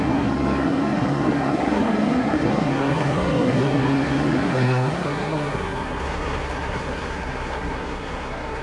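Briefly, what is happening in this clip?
Heavy diesel engines running inside a metal shop building as farm machines are moved.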